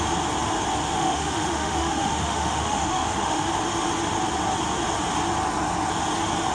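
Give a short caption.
Presoil E-1000 soybean extruder running under load, its large electric motor and screw barrel making a steady, continuous machine drone with a constant hum.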